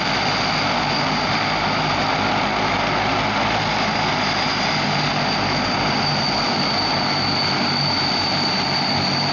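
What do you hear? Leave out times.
Aircraft engines running steadily and loudly, an even rushing noise with a steady high whine over it.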